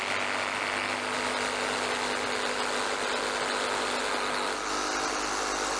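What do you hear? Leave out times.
Corded jigsaw cutting lengthwise through PVC pipe, the blade rasping through the plastic over a steady motor whine that shifts in pitch a few times.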